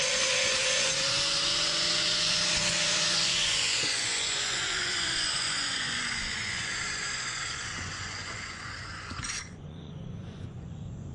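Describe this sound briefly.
Angle grinder running with its disc grinding down a high spot on fiberglass: a steady motor whine over a harsh grinding hiss.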